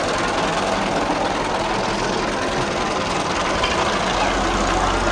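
Massey Ferguson 240 tractor's three-cylinder diesel engine running steadily, with a deeper low drone joining about three and a half seconds in.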